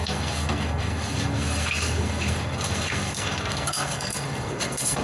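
Metal timing chain links clinking and rattling as the main timing chain of a Toyota 1GR-FE engine is pulled off its sprockets and handled. There are scattered light clinks, the loudest about four seconds in, over a steady low hum.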